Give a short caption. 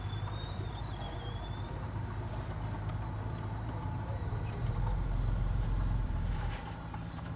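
Komatsu D20 mini crawler dozer's diesel engine running under load as it pushes soil.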